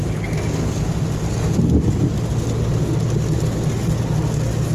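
Steady low rumble of a car driving, heard from inside the cabin, with a hiss of rain on the car. A brief louder swell comes about one and a half seconds in.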